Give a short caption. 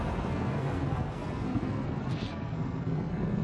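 Wind buffeting the camera's microphone: a steady, low rumbling noise.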